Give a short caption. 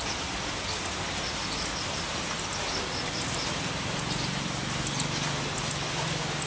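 Steady rain falling on leafy shrubs: an even hiss with scattered drips.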